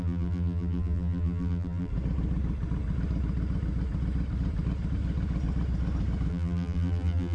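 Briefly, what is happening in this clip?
Cruiser motorcycle's engine running steadily, heard up close from the rider's seat as an even, low pulsing.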